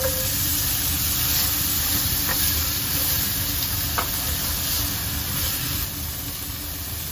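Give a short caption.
Shrimp, okra and cherry tomatoes sizzling in oil in a nonstick frying pan as they are stirred with a silicone spatula. The steady hiss of frying is broken by a few light clicks and knocks of the spatula against the pan.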